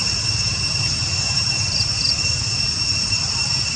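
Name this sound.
engine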